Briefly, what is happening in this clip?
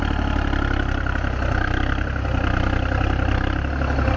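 Engine of a Czechoslovak UNC-060 skid steer loader running steadily while it lifts and carries logs.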